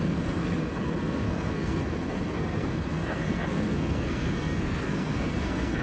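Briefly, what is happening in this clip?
Freight train cars rolling past at a level crossing: a steady, loud rumble and clatter of steel wheels on the rails.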